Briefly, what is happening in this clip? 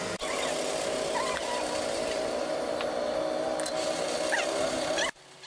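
A machine running steadily, loud and noisy with a constant hum.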